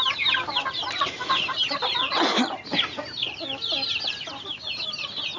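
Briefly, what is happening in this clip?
A crowd of young chicks peeping nonstop while they feed, many short high cheeps overlapping, with lower clucks now and then from older chickens.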